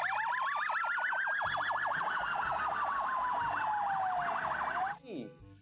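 Loud police car siren: a fast warbling yelp with a slower wail layered over it, the wail rising for about two seconds and falling for about three. The siren cuts off about five seconds in.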